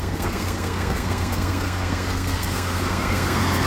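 Road traffic: a motor vehicle's engine running close by with a steady low hum under the rush of tyres and road noise.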